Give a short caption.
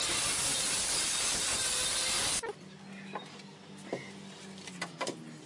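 Handheld angle grinder with a sanding disc sanding the edges of pine pallet slats, running loud and steady.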